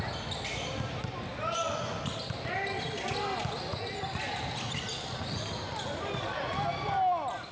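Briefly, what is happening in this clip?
Basketball game sounds in a gym: continuous overlapping chatter and shouts from spectators and players, with a basketball bouncing on the hardwood floor and occasional short squeaks.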